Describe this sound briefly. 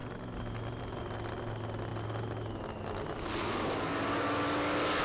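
Supercharged methanol-burning V8 of a Top Alcohol Funny Car revving in several short bursts with rising pitch.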